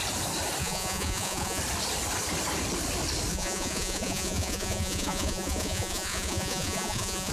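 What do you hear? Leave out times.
Heavy rain pouring onto a flooded road: a steady, dense hiss of drops splashing into standing water.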